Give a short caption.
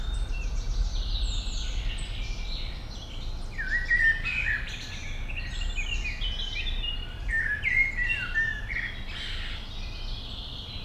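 Woodland songbirds singing, with several birds' quick chirps and whistled phrases overlapping throughout.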